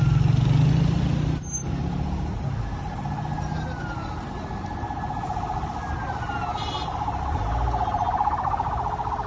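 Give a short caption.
Emergency sirens wailing over loud street noise.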